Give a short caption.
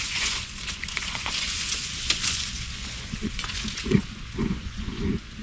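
Dry leaf litter rustling and crackling with scattered sharp clicks, as mushrooms are picked from the forest floor, against a steady high hiss.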